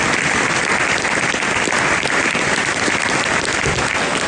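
Football stadium crowd applauding steadily together: a dense patter of many hands clapping, with single sharp claps standing out. It is a moment of applause held as a tribute.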